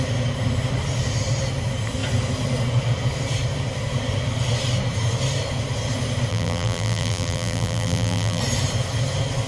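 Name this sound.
train wheels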